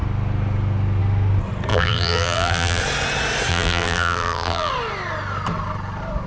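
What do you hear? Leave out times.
Electric miter saw spinning up, cutting through a wooden siding board and winding down.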